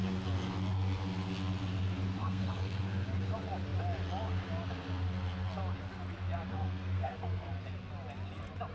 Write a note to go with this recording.
moto three free practice two ... maggotts ... dpa 4060s to Mixpre3 ...